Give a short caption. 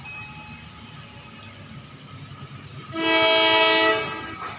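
Horn of an approaching box-nose diesel locomotive.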